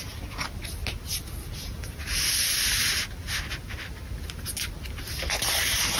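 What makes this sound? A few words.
book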